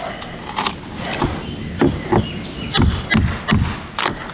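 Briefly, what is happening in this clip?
Metal pry bar striking and levering rotted cedar fascia board off the house, with wood cracking.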